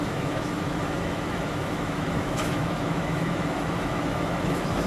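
Helsinki street tram running along its track, heard from the driver's cab: a steady running noise with a low hum, and one sharp click about two and a half seconds in.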